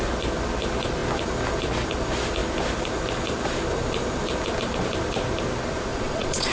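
Stylus tip tapping on a tablet screen while handwriting: a string of light, irregular clicks, several a second.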